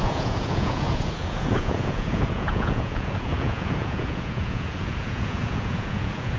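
Breaking ocean surf washing around a wader, with strong wind buffeting the microphone: a steady, loud rush of noise.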